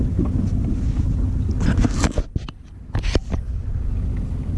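Steady low rumble aboard a small fishing boat, with a cluster of sharp knocks and clicks from handling about one and a half to three seconds in.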